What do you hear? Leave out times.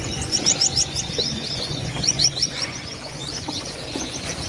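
A large crowd of caged finches, among them Gouldian finches, chirping all together: a dense, continuous chatter of short high calls repeated in quick series.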